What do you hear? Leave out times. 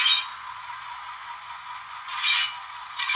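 Several short metallic clinks and scrapes from the HO scale model railroad layout, over a steady high hum.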